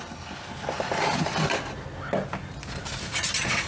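Utility knife blade scraping as it scores aluminum sheet along a metal straightedge: two scoring strokes, with a sharp knock between them.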